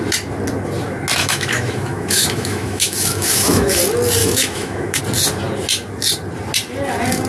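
Hard plastic toy fruit and vegetable pieces being handled, knocked together and set down: an irregular run of short sharp clicks and knocks with rubbing between them.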